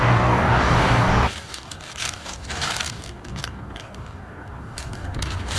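Road traffic noise with a low engine hum that cuts off abruptly about one and a half seconds in. After that it is quiet, with paper food wrappers crinkling and rustling in short scattered crackles as burgers are eaten.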